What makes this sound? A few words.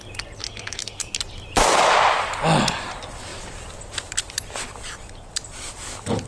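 pistol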